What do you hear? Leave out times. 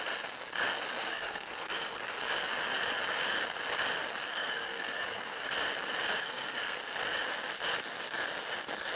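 E6010 stick-welding (SMAW) arc crackling and spitting continuously as a root pass is run on an open-root steel butt joint. This is the aggressive arc of a 6010 rod, a dense, fast crackle that flutters slightly in loudness as the rod is whipped along the joint.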